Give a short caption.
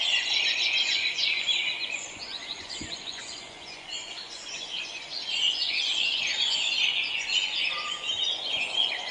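Many small birds chirping at once, a dense chorus of overlapping short calls.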